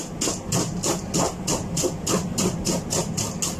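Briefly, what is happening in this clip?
Fine gravel grit spooned onto the top of a small plastic plant pot, the grains rattling and pattering in short bursts.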